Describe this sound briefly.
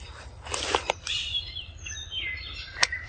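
A long-tailed macaque biting into and chewing a ripe mango, with sharp bites now and then. Birds chirp throughout with short, repeated falling calls.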